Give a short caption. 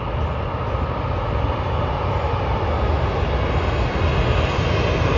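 Southwest Airlines Boeing 737-700 jet, with CFM56 turbofan engines, passing low overhead.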